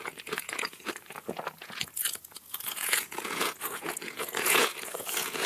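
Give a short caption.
Close-miked crunching and chewing of a fried, batter-coated cheese corn dog.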